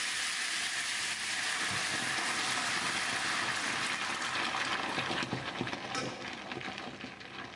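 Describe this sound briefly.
Coconut milk sizzling and boiling hard in a hot frying pan over a gas flame turned up too high.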